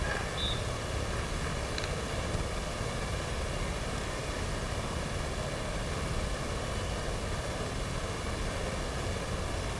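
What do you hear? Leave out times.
Steady low background rumble and hiss of the venue's ambience, with faint indistinct voices.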